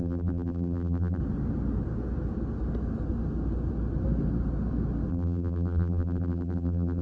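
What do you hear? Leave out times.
Siemens P2000 light rail vehicle running along the track, heard inside the driver's cab: a steady low rumble of the moving train that holds even throughout.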